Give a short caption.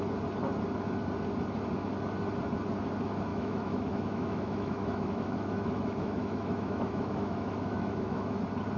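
Blomberg WNF9448 front-loading washing machine in its final spin, set to 1200 rpm: the drum turns at high speed with a steady motor hum and whir.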